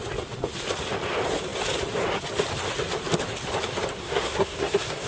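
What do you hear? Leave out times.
Wind rushing over a helmet camera's microphone while a windsurf board planes across choppy water, a loud, steady noise with a constant patter of small slaps from the hull on the chop.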